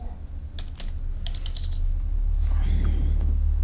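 Computer keyboard keys clicking: a couple of single keystrokes, then a quick run of about five, then a few fainter ones, over a steady low hum on the recording.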